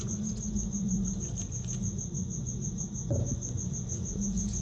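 High-pitched cricket chirping in rapid, evenly spaced pulses, over a steady low hum; a little over three seconds in, one clunk as the steel saucepan is set down.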